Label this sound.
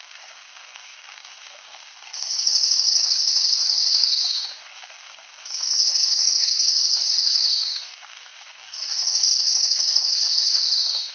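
crested jay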